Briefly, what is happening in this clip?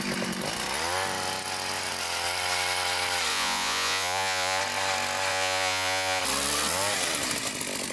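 Small two-stroke gas ice auger running hard and drilling down through lake ice, its engine note sagging and recovering as the bit bites.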